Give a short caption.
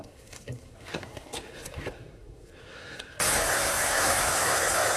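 Impact wrench hammering in several short bursts on a rear hub's spindle nut.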